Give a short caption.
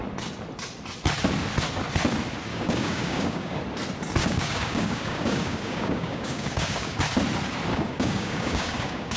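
Fireworks display: a rapid, dense run of aerial shell bangs with crackling between them.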